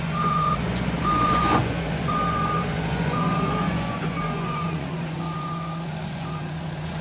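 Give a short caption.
Diesel engine of heavy waste-collection equipment running steadily while a backup alarm beeps.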